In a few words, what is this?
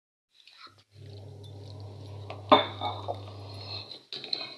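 cookware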